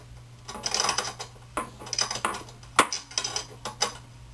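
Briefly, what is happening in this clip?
Steel threaded rods, nuts and washers of a Prusa Mendel frame clinking and rattling as they are handled and fitted together, in irregular bunches of small metal taps, over a steady low hum.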